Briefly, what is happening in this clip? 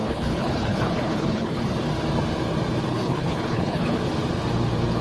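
JCB 3DX backhoe loader's diesel engine running steadily under load while the backhoe arm digs.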